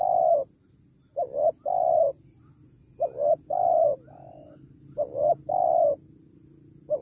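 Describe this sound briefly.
Spotted dove (tekukur) cooing.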